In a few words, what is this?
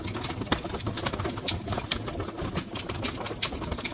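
simmering water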